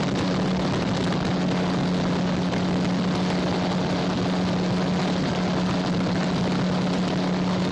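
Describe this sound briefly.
Gyrocopter engine and propeller running steadily in flight, loud and even in pitch, with wind rushing over the microphone.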